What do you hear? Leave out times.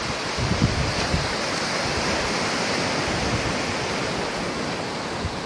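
Small sea waves breaking and washing over rocks and sand at the shoreline: a steady wash of surf.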